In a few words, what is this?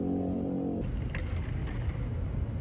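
vehicle engine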